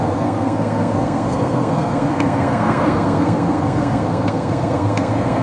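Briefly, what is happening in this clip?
Steady road noise of a car travelling at speed, heard from inside: tyre and engine rumble that stays even throughout.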